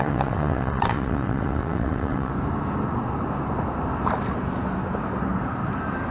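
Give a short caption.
Steady hum of distant freeway traffic, broken by a few short sharp sounds.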